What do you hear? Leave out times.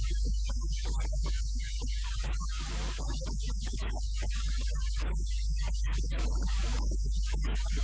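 Loud, steady electrical mains hum, a low buzz that runs unbroken and dominates the sound.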